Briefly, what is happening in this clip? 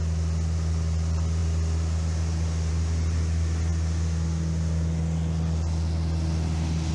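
Small propeller airplane's engine and propeller droning steadily in the cabin, with wind hiss over the airframe.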